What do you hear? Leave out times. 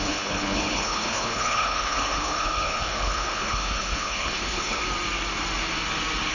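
A 125cc Junior Max two-stroke kart engine at racing speed, its high buzzing pitch climbing on the straights and dropping sharply as the driver lifts and brakes for corners, several times over, with wind noise on the microphone.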